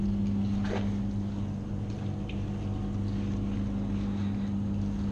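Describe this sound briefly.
A gloved hand wiping down a wet dirtbike.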